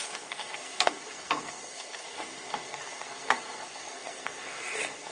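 Kimchi soup at a rolling boil in a stainless steel pot, bubbling steadily with a few soft pops. A wooden spoon stirs it briefly at the start.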